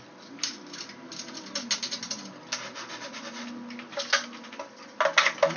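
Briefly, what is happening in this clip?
Wooden parts and hardware of a homemade pine folding table knocking and clicking, over and over at an irregular pace, as it is handled, folded and put together.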